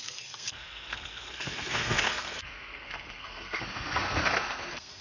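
Woven netting of a pigeon trap swishing shut over pigeons, twice: once about two seconds in and once about four and a half seconds in.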